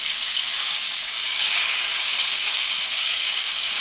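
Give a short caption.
Whole cencaru (torpedo scad) frying in hot oil in a pan.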